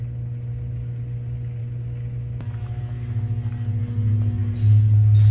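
A steady low hum. About two and a half seconds in it changes to a louder, pulsing hum that grows stronger and cuts off suddenly near the end.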